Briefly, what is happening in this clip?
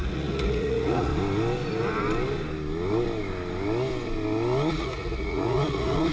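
Stunt sportbike engine revving up and down as the rider works the throttle.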